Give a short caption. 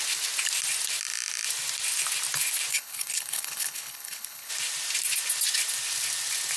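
Stylus tip tapping on an iPad's glass screen: many light, quick clicks in irregular runs, with a few short scratchy strokes as it writes.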